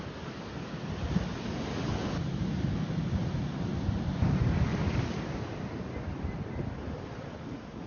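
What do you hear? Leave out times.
Ocean surf breaking on rocks and the shore, a steady wash that swells and fades, with wind buffeting the microphone; the sound changes abruptly several times.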